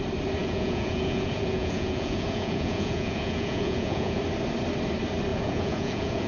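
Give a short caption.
Electric suburban train heard from inside the carriage while running at speed.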